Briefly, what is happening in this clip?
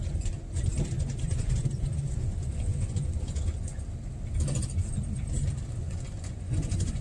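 Engine and running rumble of a moving vehicle heard from on board, with scattered knocks and rattles; the engine note rises and falls a couple of times.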